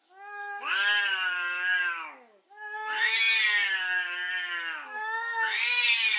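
A domestic cat caterwauling at another cat face to face: three long, drawn-out yowls, each rising and then falling in pitch, the warning cries of a standoff.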